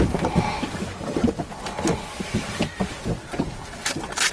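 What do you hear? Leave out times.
Irregular knocks, bumps and clicks of people handling gear and moving about on a small fishing boat.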